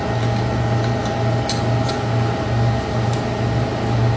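A few light metallic clicks of small parts being handled on a LiFePO4 battery pack's connector plates and screws: two sharp ones close together a little before halfway, then a fainter one. A steady low hum sits underneath.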